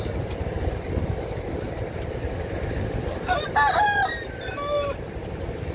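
A rooster crows once, starting about three and a half seconds in, over a steady low rumble from fishing boat engines.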